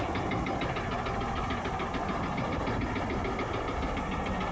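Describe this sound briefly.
Engine of an aircraft tow tractor running steadily with a fast, even ticking clatter.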